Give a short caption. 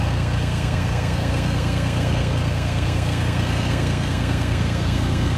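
An engine running steadily at a low, even drone.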